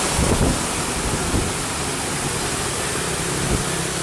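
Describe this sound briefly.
Diesel engine of a Komatsu long-reach excavator running as the boom and bucket work the sand pile, under a steady hiss.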